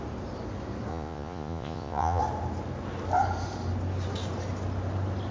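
A few short animal calls about one and a half and three seconds in, over a steady low hum.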